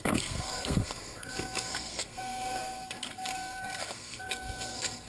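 A car door opening with a few knocks and clunks, then the car's warning chime beeping on and off in a steady repeating tone while the door stands open.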